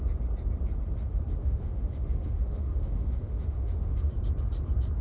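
Steady low road rumble inside a moving car's cabin, with a Shiba Inu panting quickly and evenly close by.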